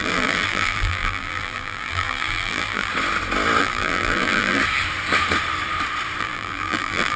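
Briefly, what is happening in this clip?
Off-road motorcycle engine revving up and falling back again and again as the throttle is worked along a trail, heard from the rider's helmet.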